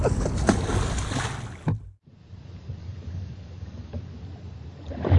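A large blue catfish thrashing at the surface beside a kayak, water splashing, with a few sharp knocks. The sound cuts off abruptly a little over one and a half seconds in, stays quieter, then the splashing comes back louder near the end.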